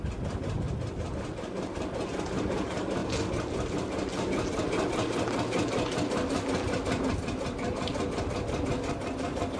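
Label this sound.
tractor engine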